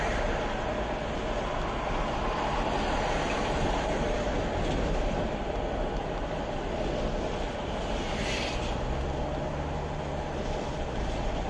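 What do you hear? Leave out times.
Steady road and tyre noise with engine drone heard inside a car's cabin while driving at highway speed.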